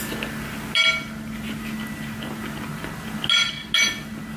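Metal fork and knife clinking against a ceramic plate: three sharp strikes that ring briefly, one about a second in and two close together near the end.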